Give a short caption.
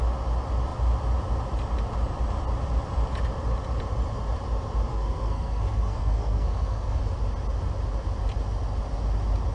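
A 2015 Volvo 670 semi truck driving, heard from inside the cab as a steady low rumble of engine and road noise.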